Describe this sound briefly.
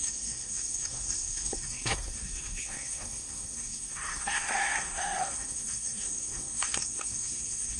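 A steady, high-pitched drone of insects.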